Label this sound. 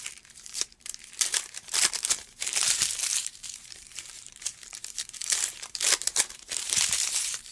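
card pack wrapper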